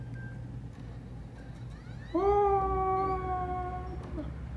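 A single long, high-pitched vocal cry, starting about two seconds in: it rises briefly and is then held steady for about two seconds before stopping.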